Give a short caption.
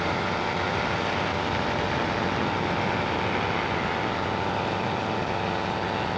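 Engine and propeller of a weight-shift ultralight trike running steadily in flight, heard from on board as a constant drone with a steady hum.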